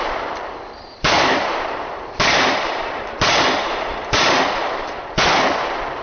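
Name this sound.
pistol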